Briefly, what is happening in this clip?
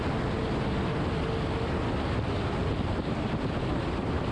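A built Mitsubishi Evo IX's turbocharged four-cylinder, heard over steady wind and road noise, holds a steady drone at speed.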